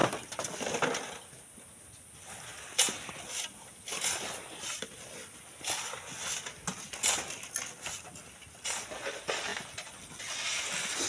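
Digging in wet sand and stones: irregular scraping, crunching strokes with sharp knocks, a few each second, with a longer run of scraping near the end.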